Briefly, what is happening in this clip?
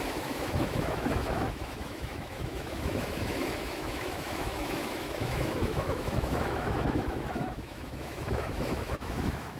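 Water rushing and splashing along a trimaran's hull and float as it sails through choppy sea, with wind buffeting the microphone.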